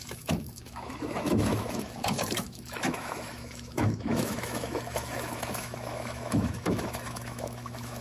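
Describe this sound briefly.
A fish shot with a bowfishing arrow thrashing and splashing at the surface beside an aluminium jon boat, with several sharp splashes and knocks.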